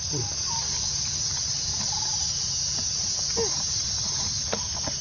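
Steady insect chorus: a continuous, even high-pitched buzz of crickets or similar insects.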